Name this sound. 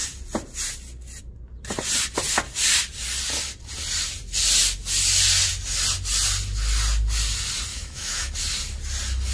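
scrubbing brush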